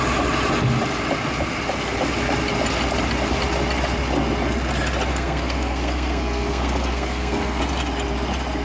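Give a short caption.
Caterpillar 3116 turbocharged six-cylinder diesel of a Cat AP-1050 asphalt paver idling steadily.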